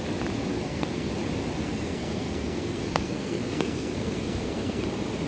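Steady low rushing roar of typhoon wind and rain, with a few faint ticks and a brief cut-out near the end.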